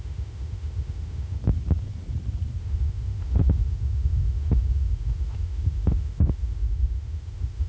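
Low rumble of a car driving slowly over a rough, rutted dirt road, heard from inside the cabin. Several sharp knocks and rattles come as the wheels drop into ruts; the loudest is about six seconds in.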